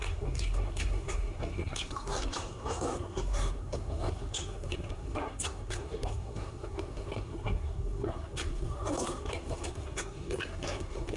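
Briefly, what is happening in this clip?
Close-miked wet chewing and smacking of a mouthful of rice pulao and curry, with the clicks and squelches of fingers mixing the rice by hand.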